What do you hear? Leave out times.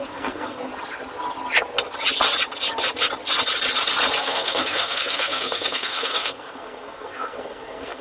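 Steel chisel rubbed back and forth by hand on 400-grit sandpaper, a fast, even rasping scrape.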